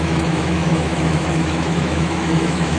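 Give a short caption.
Steady cooking noise on a gas stove: butter simmering into ghee in a steel pot and stuffed bitter gourds frying in oil, an even hiss over a steady low hum.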